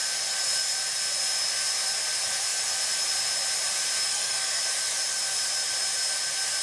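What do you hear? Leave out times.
Hawker Siddeley Nimrod's Rolls-Royce Spey turbofan engines running steadily: a high compressor whine over a rush of air.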